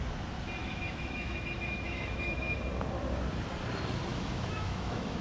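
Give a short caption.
City street traffic on wet roads, a steady wash of engine and tyre noise.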